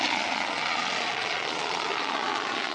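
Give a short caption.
Propeller engines of several radial-engined aerobatic planes flying in close formation, a steady drone that shifts up and down in pitch as the formation passes and climbs.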